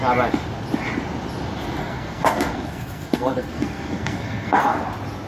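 Cricket ball striking a willow cricket bat three times, sharp wooden knocks about two and a half seconds apart: back-foot defensive blocks against throwdowns.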